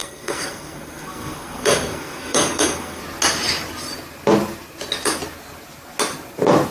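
Metal spoon clinking and scraping against a glass bowl while stirring a thick cream mixture: a dozen or so sharp, irregular knocks, about one a second.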